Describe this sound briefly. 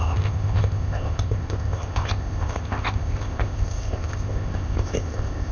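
Close-miked chewing and biting of grilled chicken and basmati rice, with many small crisp clicks scattered through it over a steady low hum.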